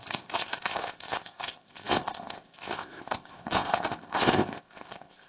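Foil wrapper of a Panini Prizm basketball card pack being torn open and crinkled by hand: irregular crackling and ripping, heaviest in the middle and latter part.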